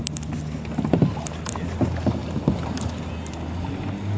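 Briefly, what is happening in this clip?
Small waves lapping and slapping against plastic sit-on-top kayak hulls, with irregular sharp knocks of paddles and hulls bumping, over wind on the microphone. A low steady drone runs underneath, shifting in pitch now and then.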